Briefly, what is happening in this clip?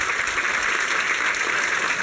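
Audience applauding.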